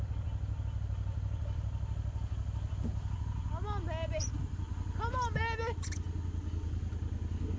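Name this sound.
boat motor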